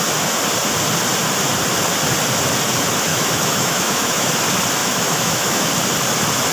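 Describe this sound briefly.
Shallow, fast-flowing stream rushing steadily around the feet, a continuous even wash of water.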